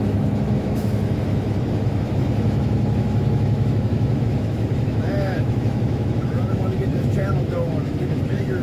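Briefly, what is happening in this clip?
Heavy truck's diesel engine running steadily at highway speed, heard from inside the cab together with tyre and road noise.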